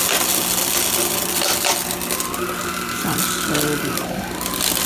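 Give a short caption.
Black & Decker 4.8 V Dustbuster stick sweeper's small battery motor running with a steady hum as it is pushed over carpet, with sharp clicks and rattles as pennies and rice are sucked up and knock about inside.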